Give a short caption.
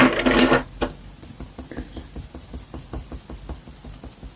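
Faber-Castell Polychromos colour pencil scratching on hot-press watercolour paper in quick, short, evenly repeated strokes, pressed fairly hard.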